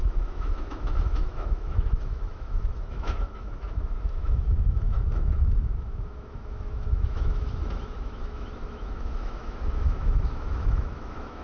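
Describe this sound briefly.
Loaded Hyundai dump truck pulling away, its diesel engine running under load with a deep rumble and body rattle, and a few sharp metal clanks from the dump body.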